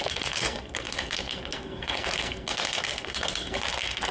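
Plastic pizza-crust wrapper being cut with scissors and pulled open, crinkling and rustling in quick, irregular clicks that come in clusters.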